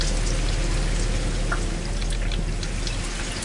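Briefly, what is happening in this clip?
Floodwater running and trickling steadily across a road, with scattered small drips and ticks.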